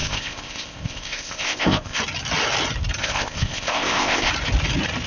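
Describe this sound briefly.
Car driving on a wet road in rain, heard from inside the cabin.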